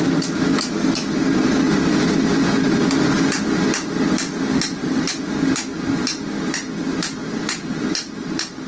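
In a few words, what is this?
hammer; gas forge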